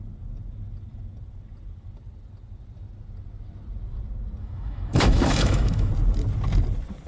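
Low rumble of a car driving on a wet road, heard from inside the cabin. About five seconds in comes a sudden, very loud noisy burst that dies away over about two seconds.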